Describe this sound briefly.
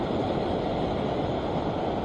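Ocean surf surging across a rock shelf: a steady rush of breaking white water.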